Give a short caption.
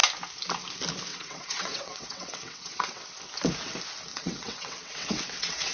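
Fish frying in hot oil: faint, irregular crackling and popping.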